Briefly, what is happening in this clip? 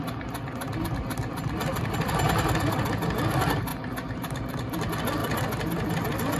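Longarm quilting machine stitching.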